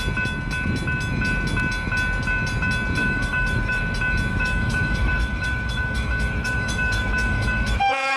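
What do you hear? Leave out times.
Diesel freight locomotives approaching with a steady engine rumble.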